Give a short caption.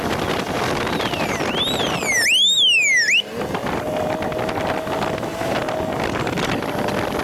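A vehicle engine running steadily under heavy wind and open-air noise.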